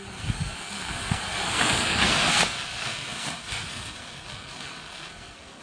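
Wind buffeting the microphone in gusts. The rushing noise builds to its loudest about two seconds in, drops off sharply, then settles to a lower steady blow.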